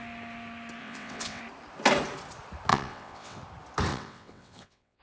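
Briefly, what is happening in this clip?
Basketball bouncing on the ground after a dunk.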